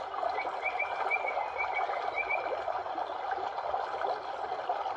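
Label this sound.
bird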